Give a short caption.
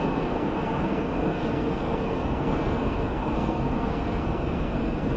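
New York City subway train running, heard from on board.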